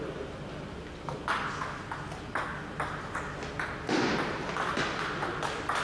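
Table tennis rally: a 38 mm celluloid ball clicking back and forth off bats and tabletop, starting about a second in, a click every third to half second. There is one louder thump a little past halfway.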